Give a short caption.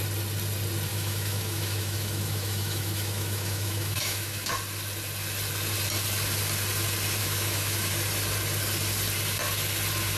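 Chicken pieces sizzling as they brown in a pot, stirred with a utensil that now and then clicks against the pot.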